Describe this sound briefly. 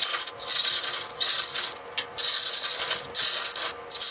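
Turning chisel cutting a small wooden wheel hub spinning on a wood lathe's pen mandrel. The cut is a hissing scrape in a series of light passes, broken by several short gaps where the tool lifts off. A steady hum from the running lathe sits under it.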